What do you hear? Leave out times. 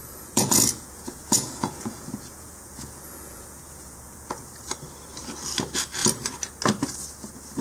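Metal parts of an E-11 blaster replica's folding stock clicking and clacking as they are handled and fitted together. The clicks come irregularly.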